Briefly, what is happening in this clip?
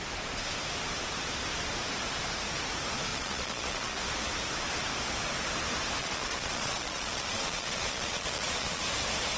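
Ryuzu Falls, a cascade running full with early-summer water, rushing in a steady, unbroken roar of falling water.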